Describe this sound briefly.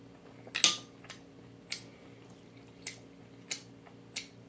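Close-miked eating sounds.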